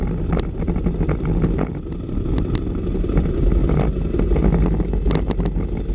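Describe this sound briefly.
Sport motorcycle's engine running at a steady pitch at road speed under heavy wind rush on the onboard microphone.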